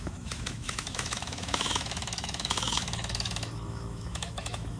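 Gel blaster firing on full auto: a fast, dense run of mechanical clicks from its gearbox, heaviest about two to three seconds in, stopping about three and a half seconds in.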